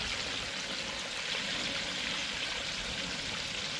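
Floured tilapia pieces frying in a wide pan of hot oil: a steady sizzle.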